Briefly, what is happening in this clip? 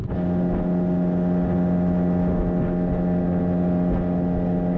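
Yamaha 9.9–15 outboard motor running at a steady speed.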